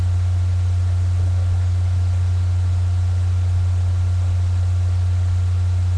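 Steady low hum with a faint hiss, even in level throughout; no distinct sounds stand out above it.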